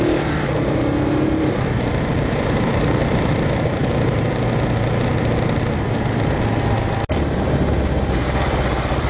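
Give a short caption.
Kawasaki KLR650's single-cylinder four-stroke engine running steadily while the motorcycle travels along a gravel road, with wind and tyre noise over the microphone.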